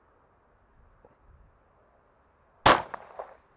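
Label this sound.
pistol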